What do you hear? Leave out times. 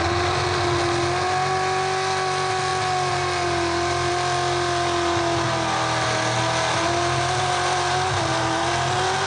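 Modified 4x4 gas-class Chevrolet pickup's engine running hard at high revs, pulling a weight-transfer sled. The pitch holds steady.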